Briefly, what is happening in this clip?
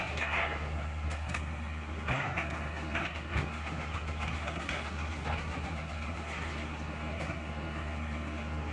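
Tracked hydraulic excavator's diesel engine running under load while the bucket digs into dirt and broken rock, with scraping and knocking from the bucket.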